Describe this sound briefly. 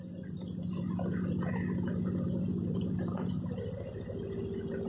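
Water trickling and dripping in a flooded street over a low steady hum.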